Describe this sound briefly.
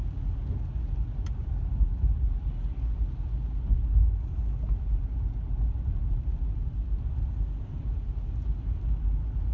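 Car cabin noise while driving on a wet road in heavy rain: a steady low rumble of the car's engine and tyres, with a few faint clicks now and then.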